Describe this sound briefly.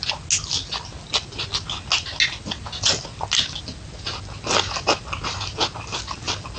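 Close-up eating sounds: a person chewing and crunching mouthfuls of rice and curry, with wet smacks and clicks at irregular intervals.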